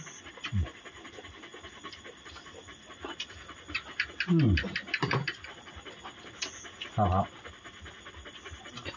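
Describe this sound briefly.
Steady, high-pitched chirring of night insects in the background, with scattered small clicks and mouth sounds from people eating by hand.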